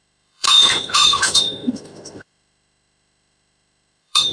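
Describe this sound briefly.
A few short, high clinks, in three groups.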